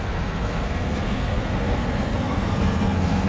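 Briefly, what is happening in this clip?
A train rolling past close by behind an electric locomotive: a steady rumble of steel wheels on the rails that grows a little louder.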